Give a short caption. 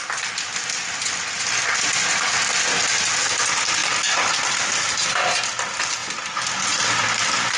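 Heavy rain pelting a paved courtyard: a dense, steady patter of many sharp hits.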